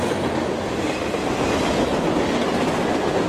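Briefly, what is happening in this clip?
Freight cars of a mixed freight train rolling past close by: a steady loud rumble of steel wheels on rail, with the wheels clicking over the rail joints.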